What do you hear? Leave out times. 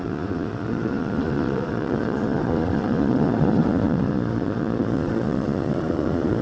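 Daegu Metro Line 2 electric train pulling away from a station, heard from inside the car: its traction motors whine in tones that rise in pitch as it speeds up.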